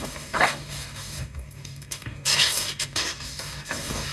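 Paper pages of a colouring book turned by hand: faint rustles and swishes of the sheets, the loudest one just past halfway.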